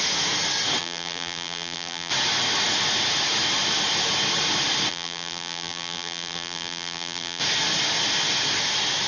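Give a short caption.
Large vertical log bandsaw running and sawing a log lengthwise into slabs: a loud, steady hiss from the blade in the wood.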